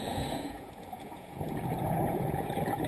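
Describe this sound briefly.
Scuba breathing underwater.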